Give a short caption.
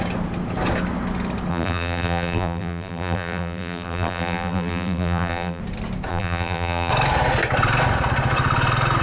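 Hero Honda Splendor's single-cylinder four-stroke engine being kick-started.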